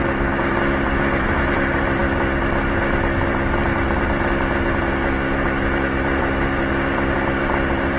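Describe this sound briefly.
Suzuki scooter's small engine running steadily while riding, mixed with wind and road noise.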